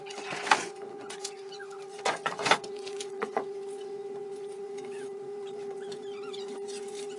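Wooden boards being handled on a workbench: scattered knocks and clatter, loudest about a second in and around three seconds in, over a steady hum. The sound cuts off suddenly near the end.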